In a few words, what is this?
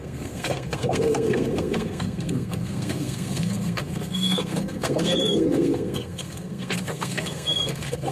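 pigeon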